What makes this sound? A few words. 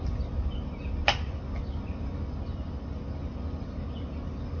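air rifle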